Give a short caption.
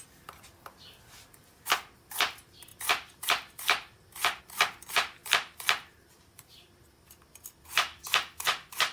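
Kitchen knife slicing bitter melon on a plastic cutting board: a few scattered knocks first.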